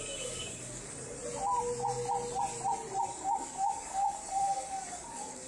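Zebra dove (perkutut bangkok) singing: a run of about nine short, evenly spaced coo notes, roughly three a second, ending on a longer drawn-out note. A softer, lower coo sounds underneath.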